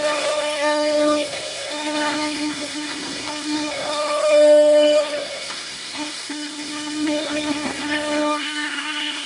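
A CNC router spindle runs with a steady whine while its bit routes grooves into a wooden table frame. The whine and the cutting noise swell and fade as the bit moves through the cut, with a brief patch of rattling chatter near the end.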